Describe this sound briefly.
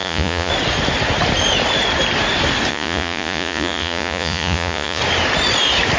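Lagoon water lapping and gurgling around chunks of floating glacier ice, with wind rumbling on the microphone.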